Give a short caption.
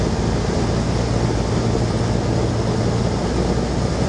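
Cessna 172's piston engine and propeller droning steadily, heard inside the cabin over a hiss of airflow, on approach to land.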